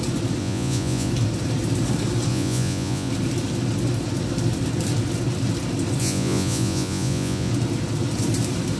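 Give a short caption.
Spatula stirring soft scrambled eggs and shrimp in a frying pan, with light scrapes and a soft sizzle, over a steady low hum that is the loudest sound.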